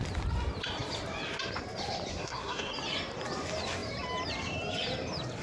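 Backyard fowl calling: clucking mixed with many short, high chirps that overlap throughout.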